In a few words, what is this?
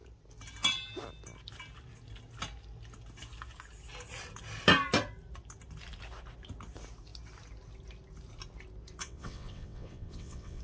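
food mixing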